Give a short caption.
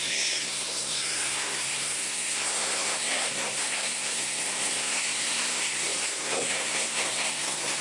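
High-pressure water jet from a pressure washer hitting a car's bumper, wheel and windows: a loud, steady hiss.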